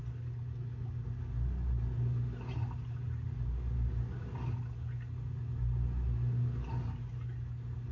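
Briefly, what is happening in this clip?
Consul CWE13AB 13 kg top-load washing machine draining a full load.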